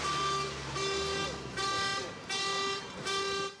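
A vehicle horn sounding five times in a steady rhythm, about one blast every three-quarters of a second, each blast about half a second long.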